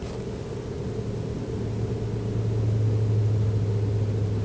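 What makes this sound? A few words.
hum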